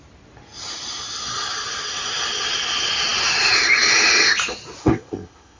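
A person's long hissing breath that grows louder for nearly four seconds and stops suddenly, followed by two short puffs.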